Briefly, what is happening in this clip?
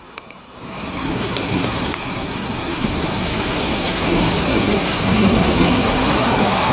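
Steady rain with low rolling thunder.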